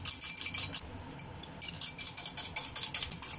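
Wire balloon whisk beating an egg yolk with sugar in a small bowl, its wires clicking rapidly against the bowl's side, with a brief pause about a second in. The yolk is being whisked until the sugar dissolves.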